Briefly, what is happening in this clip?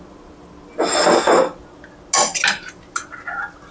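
Metal ladle and spaghetti tongs clinking and scraping against a frying pan as spaghetti is lifted out to serve.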